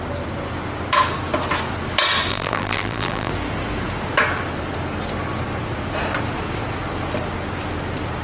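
Scattered sharp metallic clicks and knocks of a ratchet wrench being handled against the underbody metal at the transfer case fill plug, about half a dozen spread over the first six seconds, the loudest about two seconds in.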